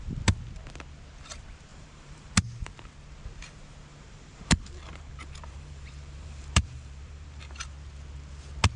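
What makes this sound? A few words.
hand tool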